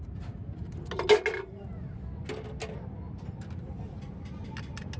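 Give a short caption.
Metal clicks and clinks of hand tools and steel parts being handled inside a truck gearbox housing.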